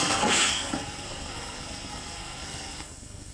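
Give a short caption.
Two people grappling on a mat: scuffing and rustling of bodies and uniforms with dull thuds.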